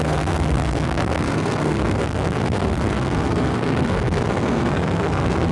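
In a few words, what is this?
outboard motor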